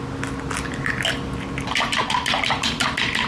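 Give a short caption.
Chopsticks beating eggs in a glass bowl.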